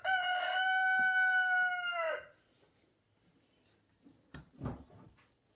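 Rooster crowing once, a single long call of about two and a half seconds that holds its pitch and drops at the end. A few short, quieter knocks follow about two seconds later.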